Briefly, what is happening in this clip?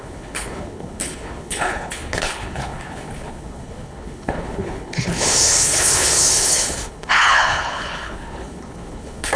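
Ping-pong ball clicking against paddles and a wooden tabletop: scattered single taps.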